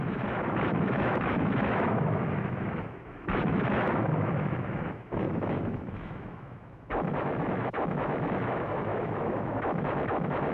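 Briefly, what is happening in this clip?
Naval gunfire.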